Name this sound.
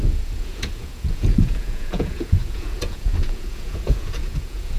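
footsteps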